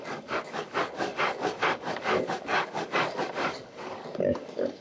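A pig grunts once. Then comes a steady run of rhythmic scratching strokes, about five a second, as a pig scratches itself. Near the end there are two more short grunts.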